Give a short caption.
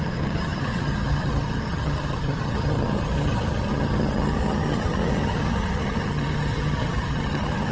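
Honda CRF dual-sport motorcycle engine running steadily under way.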